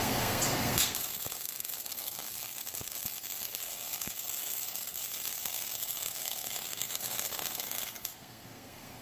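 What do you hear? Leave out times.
Robotic arc welder welding rebar to a steel bearing plate.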